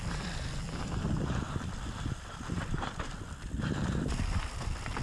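Mountain bike descending a dirt forest trail: the tyres and frame rattle and clatter over the rough ground, and wind buffets the camera microphone with a continuous low rumble.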